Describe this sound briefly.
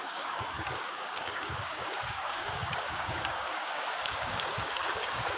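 Shallow, rocky mountain stream rushing over boulders: a steady rush of white water.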